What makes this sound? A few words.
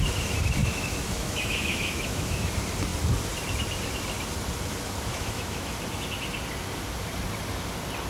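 wildlife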